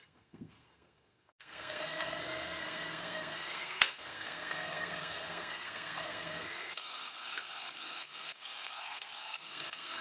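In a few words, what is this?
drill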